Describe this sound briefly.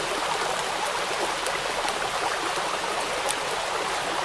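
Steady rain falling onto a flowing river.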